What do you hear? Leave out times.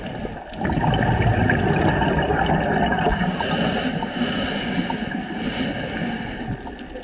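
Scuba diver's regulator breathing underwater.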